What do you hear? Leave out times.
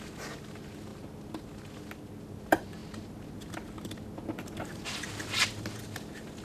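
Hand-handling noise from a Willys MB windshield as the glass and its rubber seal are worked into the metal frame: scattered small clicks and knocks.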